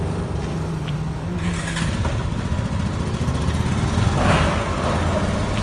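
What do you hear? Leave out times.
Street traffic.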